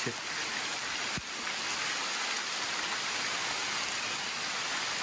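Steady rain falling: a dense, even hiss, with a single short knock just under one and a half seconds in.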